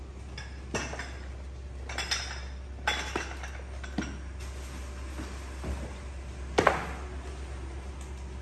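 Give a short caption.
Camping gear being unpacked by hand: scattered rustles of a paper bag and a tent carry bag, and a few light clinks.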